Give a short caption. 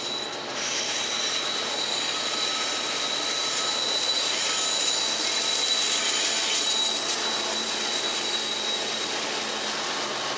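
Union Pacific freight train of loaded soda ash covered hoppers approaching on a curve and passing close.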